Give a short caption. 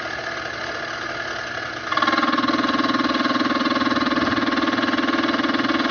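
Small benchtop milling machine running a dovetail cutter through aluminium.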